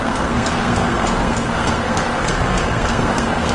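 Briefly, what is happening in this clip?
Mechanical laboratory stopclock ticking steadily and evenly, timing the run, with a faint steady hum underneath.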